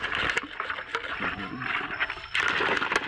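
Live giant land crabs scrabbling in a plastic bucket as it is handled: rustling and scraping with many sharp clicks, louder from about two seconds in.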